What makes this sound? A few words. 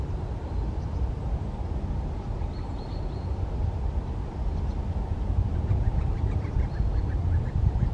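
treecreeper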